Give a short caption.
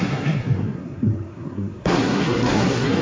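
Consumer 60-gram 6-inch canister shells from a Black Cat The Patriot reload kit bursting in the air.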